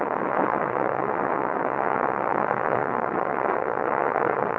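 Studio audience applauding steadily, with a few faint held notes of the orchestra underneath, heard through an old radio broadcast recording that lacks the high end.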